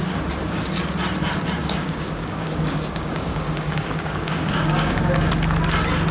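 Two kittens lapping milk from a steel plate: a run of quick, faint wet tongue clicks, with a low steady hum underneath.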